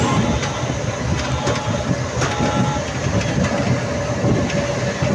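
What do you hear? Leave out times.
Passenger train running along the track, heard from an open coach window: a steady rumble of wheels on rails with scattered knocks.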